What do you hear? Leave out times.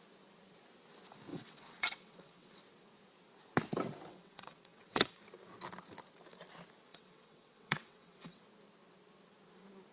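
Hive tool prying at wooden beehive boxes.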